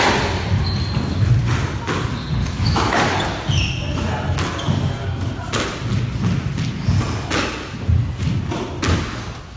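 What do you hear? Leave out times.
Court shoes thudding and squeaking on a wooden squash court floor as players run and change direction, with irregular sharp knocks mixed in.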